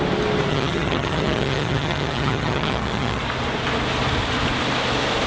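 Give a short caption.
Suzuki 140 hp four-stroke outboard on a RIB running at speed, its pitch rising and falling as the boat accelerates and turns. Heavy wind noise on the microphone and rushing water run underneath.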